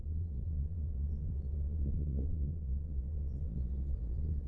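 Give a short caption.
Steady low rumble of a narrowboat under way.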